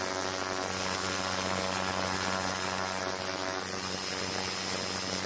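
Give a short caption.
Ultrasonic cleaner tank running with liquid circulating through it: a steady electrical buzz with a hum underneath and a hiss over it, from the transducers driving the water into cavitation and microbubbles.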